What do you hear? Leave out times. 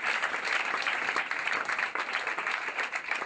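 Small audience applauding, a dense patter of hand claps that gradually fades away.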